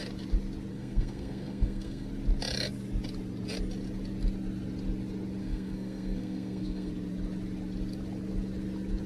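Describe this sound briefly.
A boat motor humming steadily at one constant pitch, with irregular low thumps against the microphone and a few light clicks.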